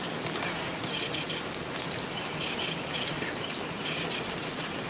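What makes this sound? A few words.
bird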